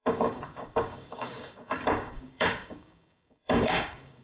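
Small metal hardware being handled: steel washers clicking and knocking as they are fitted onto bolt ends sticking up through the board. About five short knocks, the loudest near the end.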